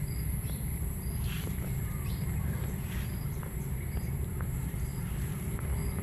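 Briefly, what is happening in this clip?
Rural outdoor ambience of insects and birds.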